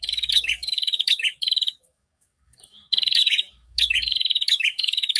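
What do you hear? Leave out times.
A prenjak calling in a fast, harsh chatter of rapidly repeated notes. It comes in long bouts broken by a few short pauses.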